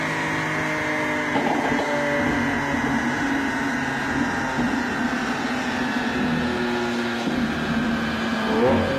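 Lamborghini Aventador's V12 engine running on a chassis dyno, its note slowly falling in pitch, with a quick rev blip about eight and a half seconds in.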